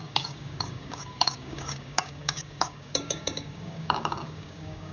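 Split moong dal tipped from a bowl into a pot of masala: a series of sharp, irregular clicks and knocks from the bowl and utensils against the pot, over a low steady hum.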